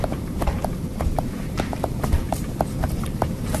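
Stylus pen tapping and clicking on a tablet screen during handwriting: an irregular run of light clicks, several a second, over a low background hum.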